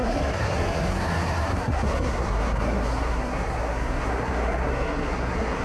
Soundscapes > Urban
Busy Street, Day, Buses, Cars 2, 2OA - Spatial Audio
Busy street during the day with a lot of traffic, Wood Green, London. Recorded with Reynolds 2nd Order Ambisonics microphone, the audio file has 9 tracks, already encoded into B-Format Ambisonics. Can be encoded into binaural format.
2OA, Ambience, Ambisonics, AmbiX, Binaural, Bus, Busy, Cars, City, City-Ambience, Day, Free, Immersive, Immersive-Audio, Multichannel, O2A, Road, Spatial, Spatial-Audio, Street, Traffic, Transport, Travel, Urban, Walking